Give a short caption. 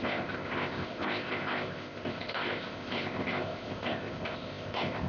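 Doosan hydraulic excavator working: its diesel engine running under load while the bucket chops old oil palm trunks, a dense run of irregular cracks, knocks and crunches.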